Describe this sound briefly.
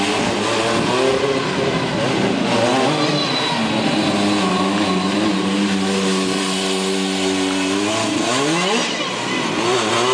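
Formula Student race car's engine revving up and down as the car is driven.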